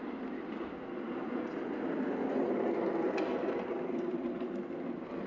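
A vehicle passing by: a steady rushing noise that swells to a peak about halfway through and fades away near the end.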